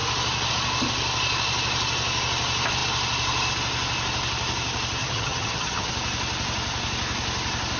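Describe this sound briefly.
Large sawmill band saw running steadily while its blade rips a long plank from a log. A constant low hum sits under a high hiss.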